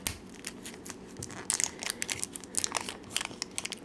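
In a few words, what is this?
plastic wrap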